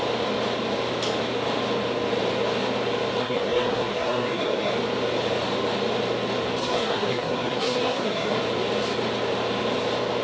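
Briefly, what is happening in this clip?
Dayton horizontal metal-cutting bandsaw running steadily, a constant hum of the motor and blade drive with a few faint ticks.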